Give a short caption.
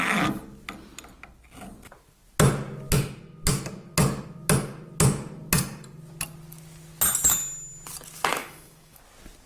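A hand file rasping across a peened-over steel cross pin in three long strokes.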